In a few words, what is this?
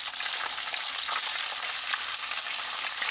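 frying food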